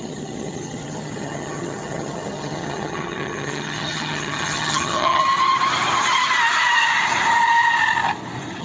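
Car tyres squealing in a loud, wavering high tone for about three seconds as a sedan slides sideways on a wet road, over a steady rushing noise; the squeal cuts off suddenly.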